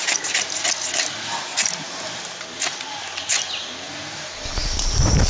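Rubber-tapping knife cutting a thin strip of bark from a rubber tree: a series of short, sharp, irregular scrapes. About four seconds in, a low rumbling noise and a steady high whine set in.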